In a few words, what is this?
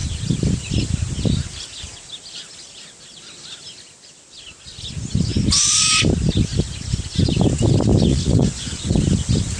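owl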